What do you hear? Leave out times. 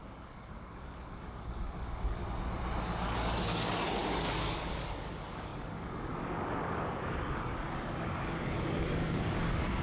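A Lockheed Martin C-130J Hercules's four Rolls-Royce AE 2100 turboprop engines with six-blade propellers droning loudly as the aircraft comes in low and passes overhead.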